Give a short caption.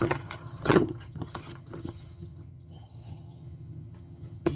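Cardboard motherboard box being handled.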